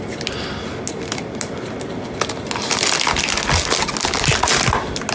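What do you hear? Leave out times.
A Heroclix foil booster pack being torn open and its foil wrapper crinkled by hand, in irregular bursts of tearing and crinkling with short pauses between.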